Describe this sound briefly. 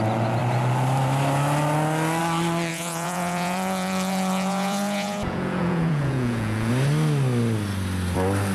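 Renault Clio Sport's four-cylinder engine revving hard, its note rising and falling again and again as the car accelerates and brakes around tight tyre-stack markers. The engine sound breaks off and restarts abruptly several times.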